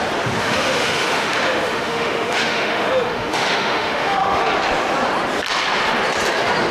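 Ice hockey play in an indoor rink: a steady murmur of voices from spectators and players, broken by three sharp clacks of stick and puck, about two and a half, three and a half and five and a half seconds in, the last the loudest.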